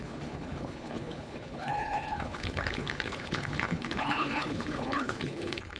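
Hooves and trace chains of a team of draft horses hitched to a log: a run of sharp clicks and knocks through the middle, over a murmuring crowd of onlookers, with a drawn-out call about two seconds in and another shorter one near four seconds.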